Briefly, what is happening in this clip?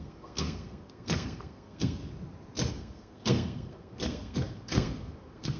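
Bare feet stamping on a stage floor in pizzica footwork.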